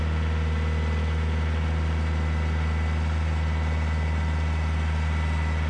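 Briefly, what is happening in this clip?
Kioti DK40se compact tractor's diesel engine idling steadily.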